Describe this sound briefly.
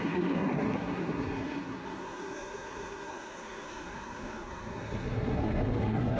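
Train running through a station.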